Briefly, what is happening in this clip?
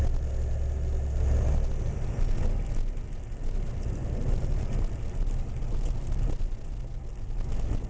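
Car driving, with steady engine and road rumble heard from inside the cabin.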